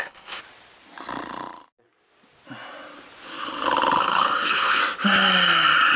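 A man snoring: after a few faint breaths, two long loud snores start about three seconds in, the second with a low droning tone under it.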